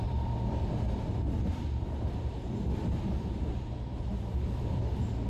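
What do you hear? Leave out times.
BART legacy-fleet train car running at speed through a tunnel, heard inside the car.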